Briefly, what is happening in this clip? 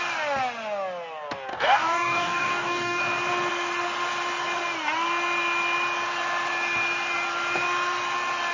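CLEANmaxx cordless cyclone hand vacuum running with a steady motor whine while its small brush nozzle works a car's carpet floor mat.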